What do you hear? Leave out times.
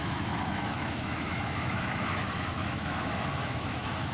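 Engine-driven concrete mixer running steadily.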